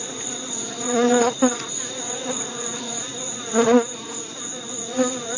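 Honey bees buzzing as they fly close by, a wavering hum that swells about a second in and again about three and a half seconds in. Under it, crickets chirr steadily on a high pitch.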